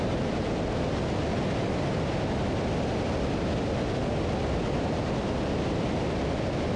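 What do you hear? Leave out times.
Steady, loud wind noise from airflow over a camera mounted outside a Socata TB20 single-engine light aircraft in flight, with the aircraft's engine and propeller mixed into the noise.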